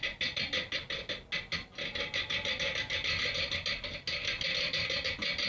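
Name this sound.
scrubbing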